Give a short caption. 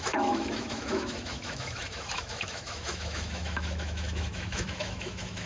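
A wooden spoon stirs and sloshes curdling milk in a large metal pot.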